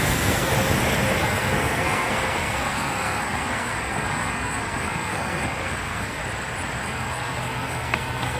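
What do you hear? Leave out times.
Rear cars of a freight train rolling away over the rails.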